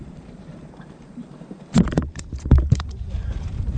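A quick cluster of sharp knocks and slaps about halfway through, the loudest two about a second apart, followed by a low steady rumble.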